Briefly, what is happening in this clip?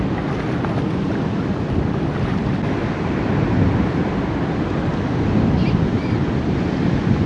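Wind buffeting the microphone over the rush of shallow river water.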